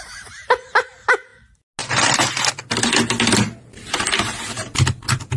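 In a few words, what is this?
computer keyboard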